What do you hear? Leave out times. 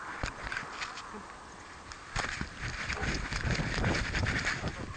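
Camera worn on a walking dog's collar.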